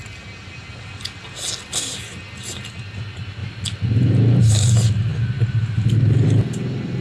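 A steady low hum that swells into a louder low rumble about three and a half seconds in and drops back a couple of seconds later, with a few faint clicks and scrapes over it.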